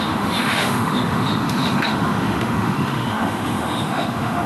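Ducklings peeping: many short, high, downward-sliding peeps at an irregular pace over a low steady hiss, with a single short click about two seconds in.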